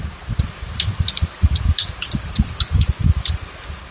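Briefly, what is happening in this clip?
Computer keyboard typing: slow, irregular key clicks with dull low thumps, and Enter pressed as a command is entered. A faint high-pitched chirping repeats steadily in the background.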